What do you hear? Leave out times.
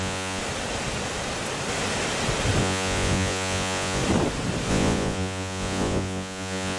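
Steady, loud rush of Reekie Linn, a large waterfall in full flow.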